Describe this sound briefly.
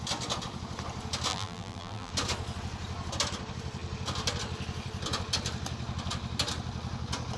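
Single-cylinder diesel engine of a công nông farm truck chugging steadily under load, its firing pulses evenly spaced, with sharp knocks and rattles at irregular intervals.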